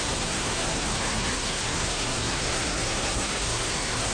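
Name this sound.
recording noise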